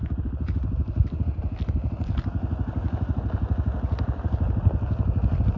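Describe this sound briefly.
Quad ATV engine running at low speed, a steady fast chugging, with scattered sharp clicks from gravel under the tyres.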